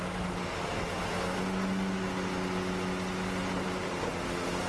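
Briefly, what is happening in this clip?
Crawler bulldozer's diesel engine running steadily under load.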